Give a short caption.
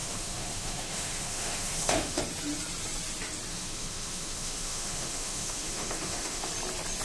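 Palm-fruit luchi (puffed wheat flatbread) deep-frying in hot oil in an aluminium kadai: a steady hiss and sizzle.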